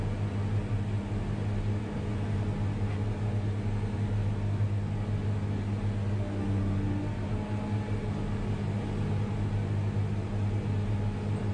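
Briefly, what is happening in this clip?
New Holland RG140B motor grader's diesel engine running at a steady, unchanging speed, a constant low drone.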